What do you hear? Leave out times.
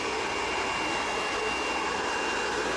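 Handheld hair dryer blowing steadily.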